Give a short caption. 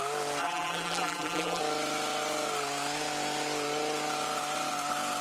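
Handheld petrol hedge trimmer's small engine running steadily at high revs.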